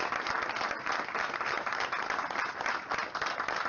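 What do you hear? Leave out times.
Loud, steady applause from a crowd, many hands clapping at once.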